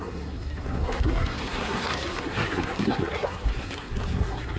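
Water splashing and lapping as a hooked trout is played and drawn in at the surface, with a fluctuating low rumble underneath.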